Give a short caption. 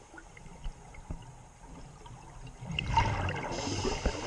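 A scuba diver breathing underwater through a regulator.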